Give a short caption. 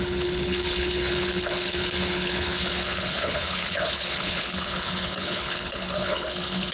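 Tadka sizzling steadily in hot oil in a pan over a wood-fired chulha while it is stirred, with a few sharp clicks along the way.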